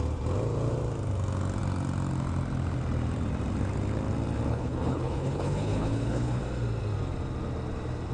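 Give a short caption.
Motorcycle engine under way.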